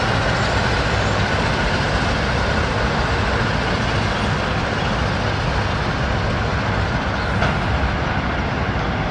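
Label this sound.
diesel locomotive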